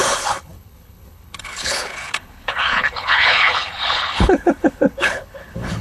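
A person blowing their nose into a tissue and sniffling in several breathy bursts, then a quick run of short vocal gasps about four and a half seconds in.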